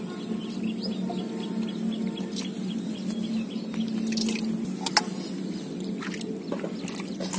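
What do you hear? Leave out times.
Muddy water sloshing and splashing as a metal bowl is scooped through shallow mud and water is poured off.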